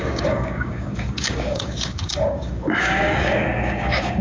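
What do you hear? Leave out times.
Young puppy giving high-pitched yaps and growls in repeated bursts as it bites at a wooden stick, with sharp clicks and knocks in between.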